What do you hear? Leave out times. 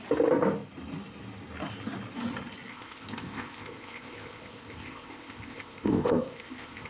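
Plastic colander scooping soaked soybeans and water in a tub.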